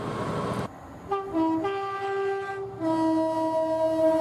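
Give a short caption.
Horns of several British trains, one after another: quick runs of short toots and some longer held blasts, stepping between a high and a low note, with the noise of passing trains between them.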